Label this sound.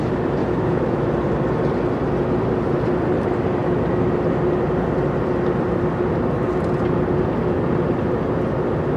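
ship engine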